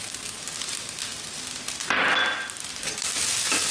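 Noodles and vegetables sizzling softly in a hot wok; about two seconds in a metal spatula scrapes through them against the pan as stir-frying begins, and the sizzle grows louder.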